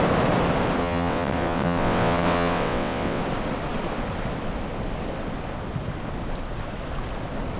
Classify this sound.
Soundscapes > Nature